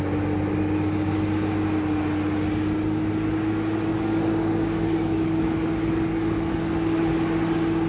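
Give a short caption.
Caterpillar D7 bulldozer's diesel engine running steadily under work.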